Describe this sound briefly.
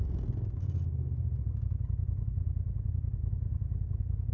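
Off-road vehicle's engine running steadily at low trail speed, with light clatter over the rough ground.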